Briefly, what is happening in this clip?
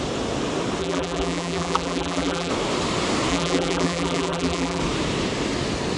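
Ocean surf washing onto a beach, a steady rush of waves, with wind noise on the microphone.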